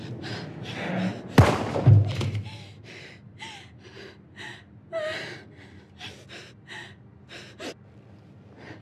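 A single loud revolver shot about one and a half seconds in, followed by a heavier thud, then a string of short, gasping, sobbing breaths with brief whimpers.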